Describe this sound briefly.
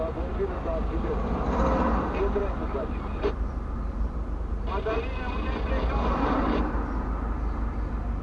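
Steady low engine rumble inside a car standing still in traffic, with muffled voices coming and going over it and an occasional single click.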